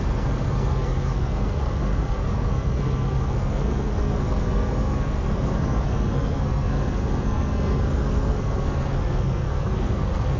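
Cab noise of a Chevy P30-chassis motorhome cruising at a little over 65 mph: a steady drone of engine and tyre-on-road noise.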